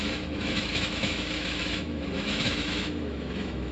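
Jeep Grand Cherokee ZJ's 5.2 V8 running rough under load in uneven surges, the sound of an engine dying with only a few of its eight cylinders still working.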